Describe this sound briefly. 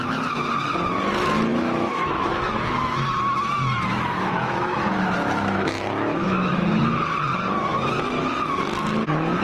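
Cars doing donuts: tyres squealing steadily and high under hard wheelspin, over engines revving high.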